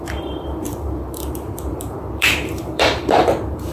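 Scissors and a marker handled on a tabletop: a few faint taps, then three sharp clicks in the second half as the scissors start snipping into paper.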